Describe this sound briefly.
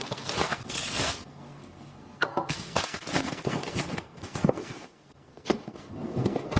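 A run of close-up handling noises: sharp clicks and knocks of plastic storage boxes, lids and bottles, with stretches of rustling and scraping, including a box cutter slitting the packing tape on a cardboard box.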